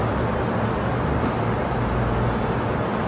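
Steady low rumble and hiss of room background noise, with a faint hum, and no distinct events.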